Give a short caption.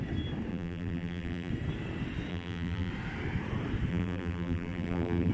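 Electric skateboards rolling at speed on asphalt: a steady low rumble of wheels and wind on the microphone.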